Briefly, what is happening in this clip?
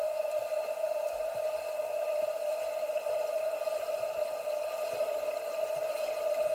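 Swimming-pool sounds during swim training: water splashing and sloshing from swimmers over a steady hum.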